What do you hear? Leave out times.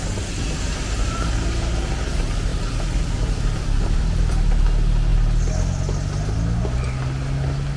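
A van's engine running close by and driving past on the wet street.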